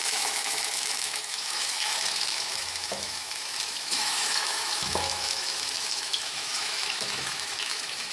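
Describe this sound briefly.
Raw chicken pieces sizzling in hot oil as they are laid in the pan to sear; the sizzle starts suddenly as the first piece goes in and keeps going, with a couple of soft knocks as more pieces are added.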